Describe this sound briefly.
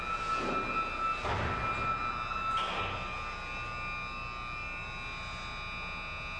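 Sapporo Municipal Subway Tozai Line rubber-tyred train pulling away from the platform.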